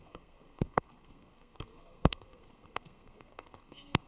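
Irregular sharp clicks and knocks, about eight in all, over faint distant voices.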